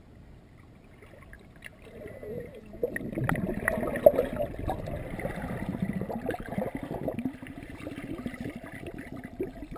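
Muffled underwater sloshing and bubbling from a swimmer's strokes and kicks, heard with the microphone under water. It starts faint and builds to a steady churn about three seconds in, with scattered small knocks and one sharper knock a little after four seconds.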